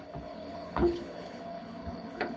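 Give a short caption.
Wooden vanity cabinet doors being handled and shut: a series of knocks and clicks.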